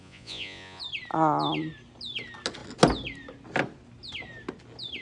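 A bird calling over and over, each call a quick downward slur, about eight in a row. A brief wavering hum of a human voice comes about one and a half seconds in, and a sharp knock comes about three seconds in.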